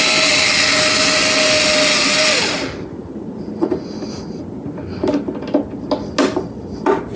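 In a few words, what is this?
cordless screwdriver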